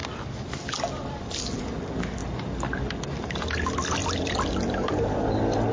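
Water dripping and splashing as leather wedge boots are lifted out of a tub of water, drops and trickles falling back into the tub. Scattered drips at first, thickest about four seconds in.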